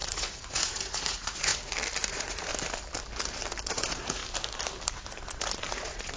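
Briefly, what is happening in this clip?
Small plastic bags of resin diamond-painting drills crinkling and rustling as they are handled and sorted through, with many small crackles.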